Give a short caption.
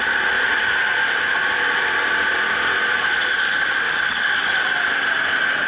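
Racing go-kart running laps at race pace: a steady high-pitched whine with faint rises and falls in pitch.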